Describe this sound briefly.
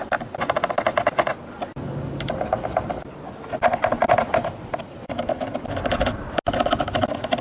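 Small screws being turned with a hand screwdriver into PVC parts and a circuit-board terminal block.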